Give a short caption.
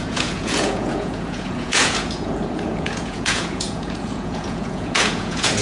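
Artificial plastic monstera leaves rustling as they are handled and tucked into a flower arrangement.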